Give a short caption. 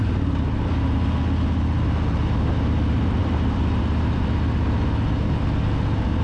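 Harley-Davidson Breakout's Milwaukee-Eight 114 V-twin engine running steadily while riding, heard from the rider's seat.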